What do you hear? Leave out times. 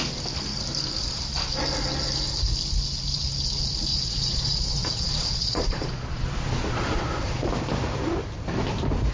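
Bathroom tap running into a sink.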